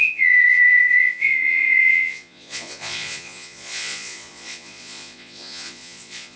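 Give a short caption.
A parrot whistles three held notes in a row: a high one, a lower one.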